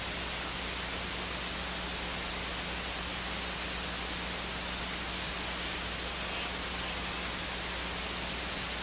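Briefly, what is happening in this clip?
Steady hiss with a low, constant hum, the bare noise floor of the audio feed.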